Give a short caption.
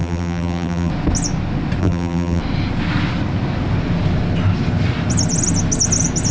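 Puppy at play with an orange rubber chew toy: short high-pitched squeaks come in scattered bursts, with a few sharp knocks, over a steady low hum.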